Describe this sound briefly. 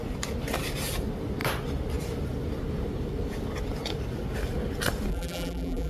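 Hand embroidery: a needle and embroidery floss being drawn through cotton cloth, giving faint rustles and a few scattered ticks over a steady low hum.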